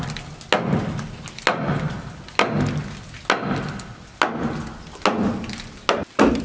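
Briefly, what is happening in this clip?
A large wooden mallet striking a hardwood key into a slot joint in a timber beam.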